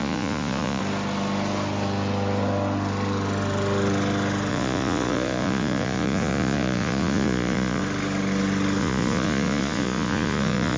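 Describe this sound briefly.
Craftsman gas walk-behind lawn mower's single-cylinder four-stroke engine running steadily while mowing grass.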